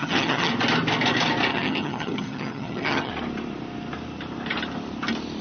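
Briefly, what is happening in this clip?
Kobelco hydraulic excavator running, its diesel engine swelling louder and easing off in turns as it works, with frequent metallic clanks and rattles.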